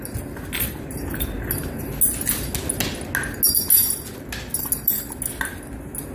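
Two dogs play-wrestling on a wooden floor: scattered scuffles and knocks, with collars jingling throughout.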